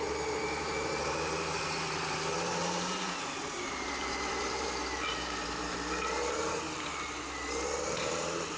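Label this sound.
tractor engine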